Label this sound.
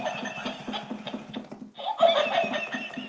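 laughter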